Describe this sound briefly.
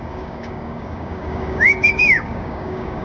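Kittens meowing.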